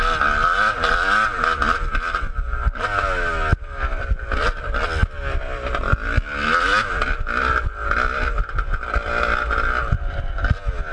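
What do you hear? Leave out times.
Yamaha YZ250 two-stroke dirt bike engine running open-piped, with its silencer broken off, heard from the bike while riding. The revs rise and fall again and again, with frequent short knocks.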